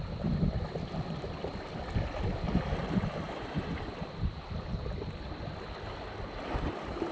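Wind buffeting the microphone over small waves washing against shoreline rocks.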